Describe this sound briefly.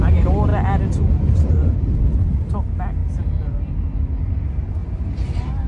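Steady low rumble of a moving car heard from inside the cabin, road and engine noise, with a few short stretches of quiet voice.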